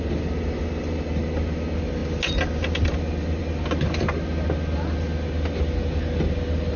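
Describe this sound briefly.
Nissan GQ Patrol's petrol engine running low and steady, heard from inside the cabin as the 4WD crawls along a rough track.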